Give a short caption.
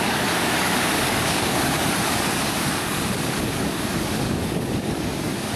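Ocean surf breaking and washing up a sandy beach.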